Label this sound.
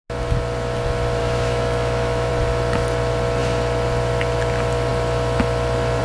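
machine hum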